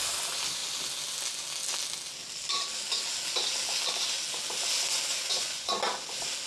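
Diced onions hitting hot oil in a steel wok and sizzling at once, stirred with a metal wok spatula that clinks and scrapes against the pan a few times.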